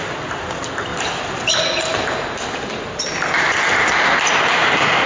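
Table tennis ball clicking sharply off the bats and the table in a fast rally, with background noise in the hall growing louder about three and a half seconds in.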